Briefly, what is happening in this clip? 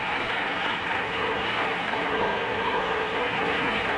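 Steady hiss and hum with no speech.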